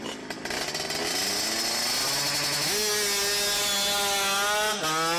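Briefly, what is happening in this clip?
Tuned Vespa scooter engine at full throttle on a drag run.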